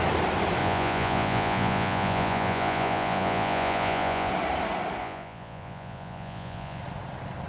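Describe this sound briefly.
Diesel train passing at speed, its engine and wheels on the rails loud and steady.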